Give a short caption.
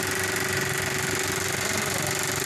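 Bauer cinema film projector starting up and running: its motor and intermittent film mechanism make a steady, loud mechanical whir and clatter with a constant hum.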